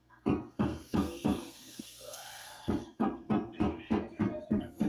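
Regular dull thumps, about three a second, with a gap of about a second and a half in the middle.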